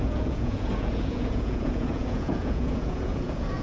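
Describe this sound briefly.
Moving escalator in a subway station, a steady low rumble under the station's background noise, with faint voices in the distance.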